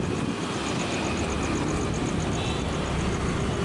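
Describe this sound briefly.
Road traffic on a busy street, a steady dense rumble of passing vehicles.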